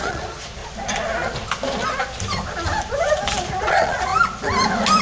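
A litter of four-week-old Vizsla puppies whining and yelping, many short cries overlapping, growing more frequent from about two seconds in.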